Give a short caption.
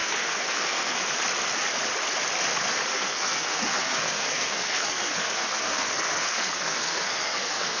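Shallow river rushing and splashing over stones close to the microphone: a loud, steady rush of water.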